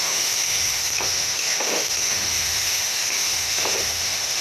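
Chopped tomatoes and green chillies sizzling steadily in hot oil in a metal kadhai. A flat metal spatula scrapes and taps against the pan a few times as it is stirred.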